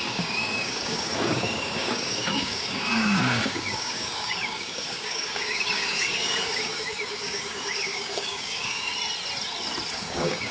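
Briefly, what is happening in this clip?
Savanna bush chorus: a steady high insect drone with many short chirping calls throughout.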